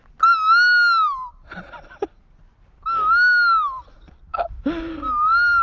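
A person making hooting calls through cupped hands: three long, high, pure hoots, each rising slightly and then falling away, about two seconds apart, with breathy sounds between them.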